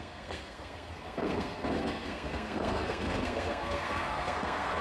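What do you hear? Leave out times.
Train wheels rolling slowly over rail joints.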